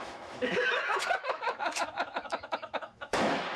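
A sharp crack at the start, then a person laughing in short, rhythmic laughs. About three and a half seconds in comes a single loud shot from a .45 lever-action rifle, its echo trailing off.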